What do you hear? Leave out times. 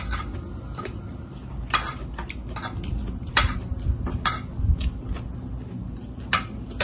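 Eating at a table: about a dozen sharp, irregularly spaced clicks and taps from chewing and from a spoon against dishes.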